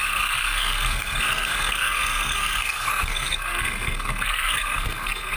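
Electric radio-controlled short course truck racing, its motor and gears whining and wavering up and down in pitch as the throttle is worked, over a steady low rumble.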